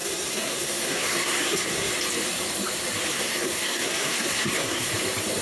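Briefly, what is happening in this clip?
Water running steadily from a bathroom tap or shower.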